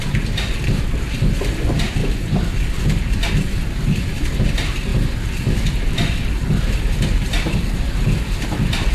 Walking up the wooden staircase to the first floor of the historic mil. The sound of the mechanic that opens the inner water gates to operate the water wheel followed by the sounds of the activated mill mechanic inside the mill.
Enscherange, Rackesmillen, Mühlenmechanik
Das heraufgehen in den ersten Stock dr historischen Mühle auf der hölzernen Treppe. Dann das Geräusch der Mechanik die die inneren Schleusentore zum Antrieb des Mühlenrades öffnet, gefolgt von den Klängen der inneren Mühlenmechaniken.
Les pas dans l’escalier en bois qui mène au premier étage du moulin historique. Le bruit du mécanisme qui ouvre les portes internes pour mettre en marche la roue à aubes suivi du bruit du mécanisme du moulin en action à l’intérieur du moulin.
Enscherange, Luxembourg, 23 September, 20:35